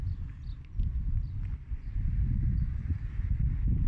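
Wind buffeting the microphone in a heavy, irregular rumble, with a few light footsteps on the pavement.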